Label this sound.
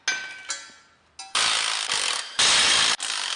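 impact driver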